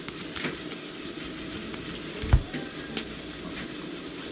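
Baseball trading cards sliding and rubbing against each other as a pack is flipped through by hand, with small clicks of card edges and one dull thump about halfway through.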